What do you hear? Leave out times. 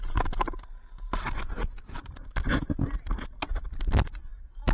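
Snowboard scraping over snow, picked up close by a board-level action camera.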